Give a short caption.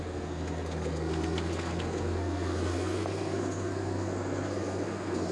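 Diesel engine of a Cat 320 CL excavator-based harvester running steadily under load, with hydraulic noise and a few knocks and cracks as its Log Max 10000 head handles trees.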